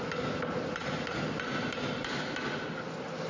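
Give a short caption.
B&S Massey 150 kg self-contained pneumatic forging hammer working a red-hot steel bar.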